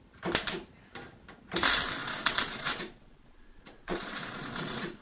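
Welding on a car's outer sill panel in three crackling bursts: a short tack about half a second in, a longer run of over a second near the middle, and another of about a second near the end.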